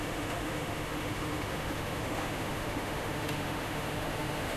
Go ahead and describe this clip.
fan far near
Raw sound of an electric home fan in two takes, far and near the fan. Captured in a middle size living room (some reverb) with zoom H4n. Normalized/render in Reaper.
air, fan, ventilator